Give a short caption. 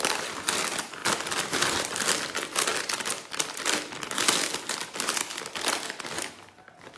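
Plastic chip packets crinkling as hands squeeze and turn them, in irregular bursts broken by a few short pauses.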